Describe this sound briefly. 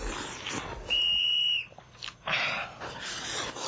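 Ramen noodles being slurped loudly in several long sucks, one after another.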